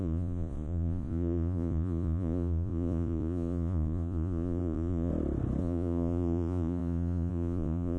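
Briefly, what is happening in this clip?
KTM 450 XC-F dirt bike's single-cylinder four-stroke engine running while being ridden, its pitch rising and falling over and over as the throttle is worked.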